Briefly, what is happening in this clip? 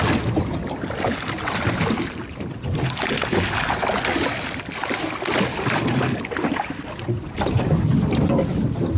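A small tuna thrashing and splashing at the water's surface beside a boat as it is reeled in.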